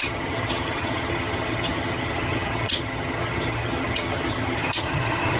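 Victorinox Swiss Army knife tools snapping into place as they are opened and folded, three sharp clicks a couple of seconds apart.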